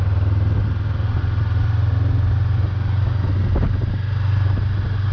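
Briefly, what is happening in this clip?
Honda CB500X parallel-twin engine running at a steady pace while the bike is ridden, a constant low drone with no marked revving.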